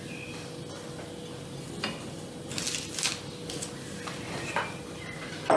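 A few light taps and clinks of a knife and dishes handled on a table, then a loud single knock about five and a half seconds in as a bowl of strawberries is set down on a wooden cutting board.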